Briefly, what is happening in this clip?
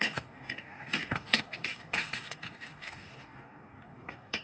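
Sheet-steel chimney stack being worked loose and lifted off the lid of a steel-bucket rocket stove: irregular metal clanks, scrapes and knocks.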